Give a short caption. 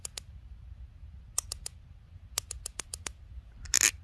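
Homemade squirrel call.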